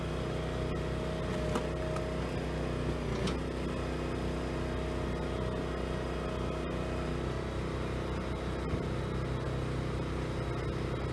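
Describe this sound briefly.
Small firewood processor's engine running steadily.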